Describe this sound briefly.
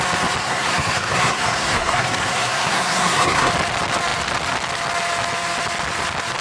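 Quad bike (ATV) engines running at a steady road speed, with wind rushing over the microphone.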